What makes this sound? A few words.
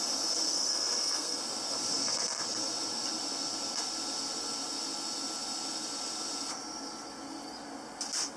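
bandsaw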